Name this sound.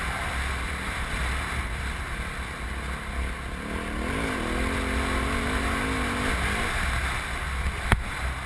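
dirt bike engine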